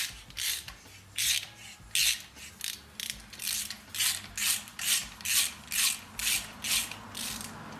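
Thread tap turned by hand with a tap wrench in a head stud hole of a Subaru EJ257 engine case, cutting new threads for a Time-Sert insert: a quick run of short rasping, ratchet-like clicks, about three a second. The tap is worked back and forth to break off and clear the shavings.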